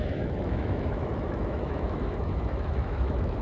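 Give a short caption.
Steady wind rush on a handheld phone's microphone while riding a Trek DS1 hybrid bicycle along paved road, with the hum of the tyres rolling on the asphalt beneath it.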